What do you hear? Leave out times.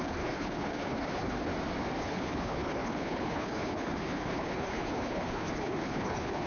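Steady rush of the Harajiri Falls: river water pouring over a broad rock ledge and plunging into the pool below.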